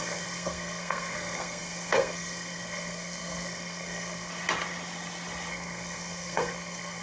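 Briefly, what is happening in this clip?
A slotted metal spoon clanks and scrapes against a stainless steel pot while stirring vegetables frying over a steady sizzle.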